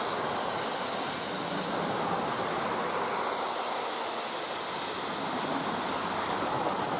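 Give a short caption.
Long freight train of covered, tank and car-transport wagons rolling past behind an electric locomotive: a steady, loud noise of wheels on rail that swells a little now and then.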